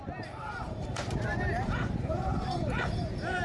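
A single sharp whip crack about half a second in, followed by handlers' repeated shouted calls as a pair of bulls starts hauling a weighted sled.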